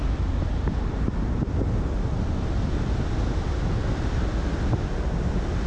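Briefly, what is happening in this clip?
Steady wind noise buffeting a car-mounted microphone, mixed with the rumble of tyres and road noise from a car driving along. The sound is a loud, even rush, heaviest in the low end, with no distinct events.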